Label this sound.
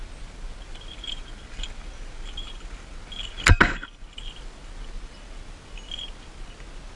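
knock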